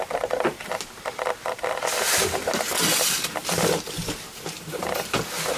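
Cardboard box and packaging being handled: irregular rustling and scraping with small knocks, busiest and loudest about three seconds in.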